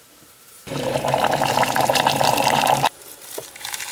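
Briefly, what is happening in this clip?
Hot water poured from a kettle into a mug for tea: a short knock.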